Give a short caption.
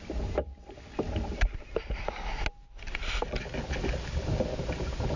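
Kayaks moving on open water: water lapping and splashing around the plastic hulls, with scattered light knocks, over a low rumble of wind on the microphone.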